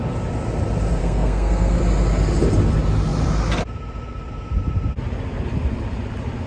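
Semi truck's diesel engine running with a steady low rumble as the tractor-trailer backs up, the level dropping suddenly about three and a half seconds in.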